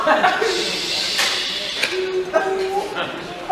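Indistinct talk from a small group of people, with light chuckling.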